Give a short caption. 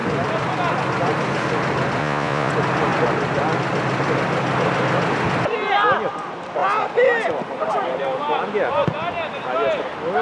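Live football match sound: players and spectators shouting and calling out.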